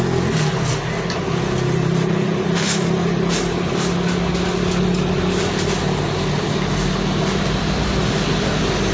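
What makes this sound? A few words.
engine hum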